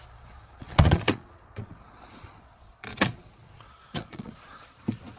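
Motorhome habitation door being opened and shut: a loud clunk about half a second in, another about two seconds later, then lighter knocks as someone steps up into the van.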